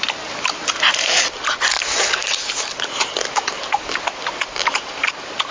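Cooked crab shells cracking and crunching as they are bitten and chewed, with irregular sharp clicks several times a second.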